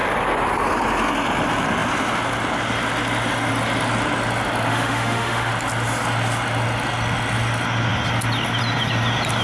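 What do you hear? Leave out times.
HŽPP 7121-series diesel multiple unit running as it approaches, its engine humming steadily under road and track noise.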